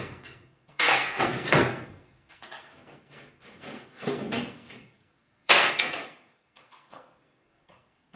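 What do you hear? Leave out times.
Wooden ceiling being demolished.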